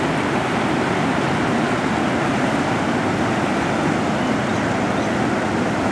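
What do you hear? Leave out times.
Steady rushing of a muddy river in flood, its water running high and fast after two days of heavy rain.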